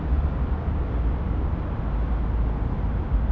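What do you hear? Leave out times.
Steady outdoor city ambience: a low rumble with an even hiss above it, without distinct events.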